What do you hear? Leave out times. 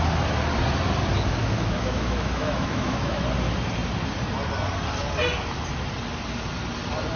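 Steady road-traffic and vehicle-engine noise with a low rumble.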